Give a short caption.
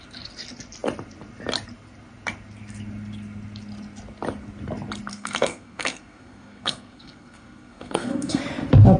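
Scattered small clicks, taps and crackles of a plastic wash bottle being squeezed as sugar water is squirted into plastic fecal sample tubes.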